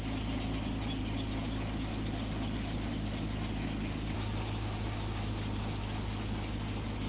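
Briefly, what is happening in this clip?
Tractor-driven Royal multicrop thresher running steadily at work. The engine's low drone blends with the noise of the thresher's drum and belts, and the hum shifts abruptly a few times.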